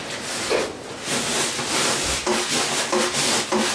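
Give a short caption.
Closed-cell foam pipe insulation being pushed down over a plastic water pipe and into a plastic duct, rubbing and scraping against them in a series of short, irregular pushes.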